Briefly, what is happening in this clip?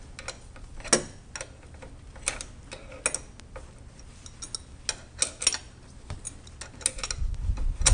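Ratchet wrench clicking in short, irregular runs as it loosens the bolts holding a lawn tractor engine's Easy Change oil filter holder.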